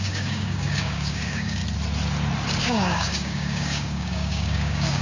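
A stroller being pushed across wet grass with footsteps, over a steady low hum. A short falling voice-like sound comes about two and a half seconds in.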